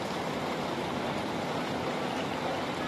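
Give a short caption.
Steady ambient din of a busy ferry quay: an even noise bed with a low, constant engine-like hum, and faint voices of passengers walking past.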